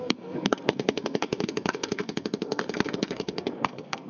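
Blank gunfire: a few single rifle shots, then about a second in a machine-gun burst of rapid, evenly spaced shots lasting about two and a half seconds, followed by two more single shots near the end.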